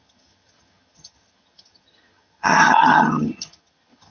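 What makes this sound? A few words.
voice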